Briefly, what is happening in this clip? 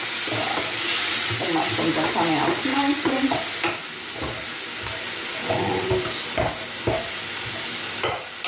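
Food sizzling in hot oil while a wooden spoon stirs, scraping and knocking against the cookware: chopped kale turned in an enamel pot, and sliced mushrooms frying in a pan.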